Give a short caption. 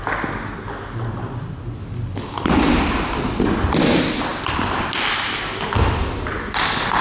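Table tennis rally: the ball clicks sharply off the bats and the table in a quick back-and-forth rhythm.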